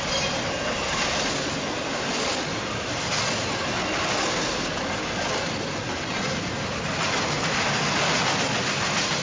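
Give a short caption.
Intermodal freight train of double-stack container cars and trailer flatcars passing close by: a steady rumble of steel wheels on rail with clicks recurring as the cars roll past.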